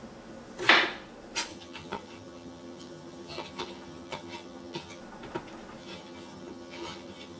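Chef's knife cutting peeled raw potatoes into wedges on a cutting board: one louder cut about half a second in, then light, irregular knocks of the blade on the board.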